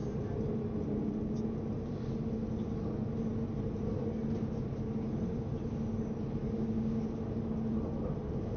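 Inside a moving SNCF passenger train: a steady rumble of the wheels on the rails with a constant low hum running under it.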